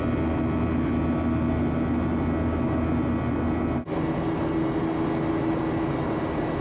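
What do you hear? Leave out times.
Boeing 737-800 cabin noise during the climb after takeoff: the CFM56-7B engines' steady drone with several steady hum tones over the rush of air.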